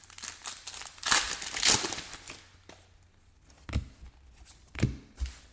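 Trading card pack wrappers crinkling and tearing as packs are opened, with a few sharp taps later on as cards are handled.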